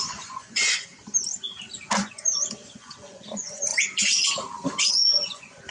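Small birds chirping faintly, short high calls scattered throughout, with a few soft clicks and a sharper click about two seconds in.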